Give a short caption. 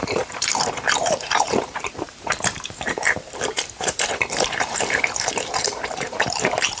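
Close-miked chewing of soft fruit cup jelly, a steady stream of small sticky mouth clicks.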